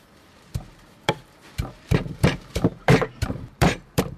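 Wooden pestle pounding in a wooden mortar, crushing chili, garlic and sugar into a chili sauce paste. A few separate strikes, then a steady pounding at about three strikes a second.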